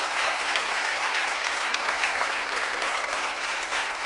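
Studio audience applauding steadily, a dense clapping from many hands.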